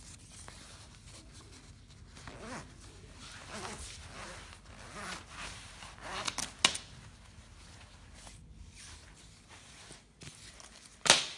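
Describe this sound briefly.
Shiny nylon shell of a Herno lightweight down jacket rustling and crinkling as it is handled.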